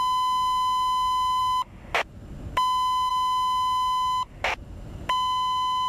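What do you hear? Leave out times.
Fire radio alert tone heard through a scanner.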